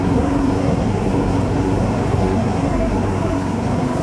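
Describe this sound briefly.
John Deere L100 riding mower's 17-horsepower OHV engine running steadily just after a cold start.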